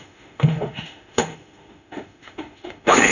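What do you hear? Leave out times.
A few light clicks and knocks.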